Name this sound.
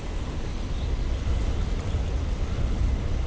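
wind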